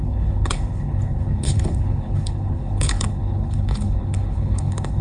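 Scissors snipping through plastic wrap with resin stuck to it, trimming the edge of a silicone mold: a handful of short, sharp snips, about one a second, over a faint steady low hum.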